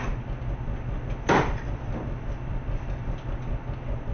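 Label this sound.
cardboard box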